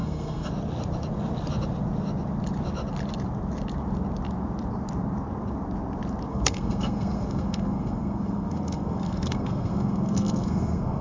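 Scattered small clicks and scrapes of pliers and lure hooks as a jerkbait is worked out of a barracuda's mouth, over a steady low hum.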